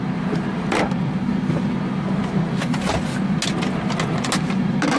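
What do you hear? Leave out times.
An electric lunch box being filled and packed: sharp clicks and knocks of stainless steel containers and a plastic lid being set into place.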